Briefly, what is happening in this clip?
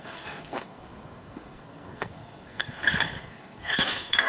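Hand-operated log splitter driven into a wet, freshly cut maple round.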